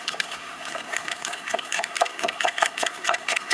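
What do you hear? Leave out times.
Hand ratchet with an 8 mm socket clicking in quick runs as the intake bolts are loosened.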